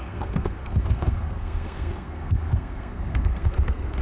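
Typing on a computer keyboard: irregular key strokes, a few a second, with uneven pauses between them.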